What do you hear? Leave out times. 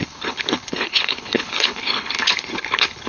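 Close-miked eating.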